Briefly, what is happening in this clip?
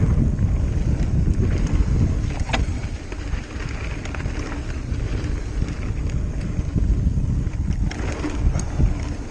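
Mountain bike coasting fast down a dirt trail: wind buffeting the action camera's microphone and the tyres rumbling over the ground.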